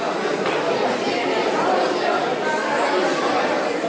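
Indistinct chatter of many voices overlapping in a large hall, at a steady level.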